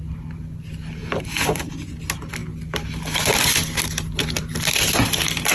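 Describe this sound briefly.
Paper banknotes rustling and crinkling as a stack is pulled from a clear plastic binder pouch and handled.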